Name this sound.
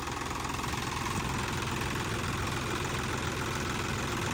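tractor engine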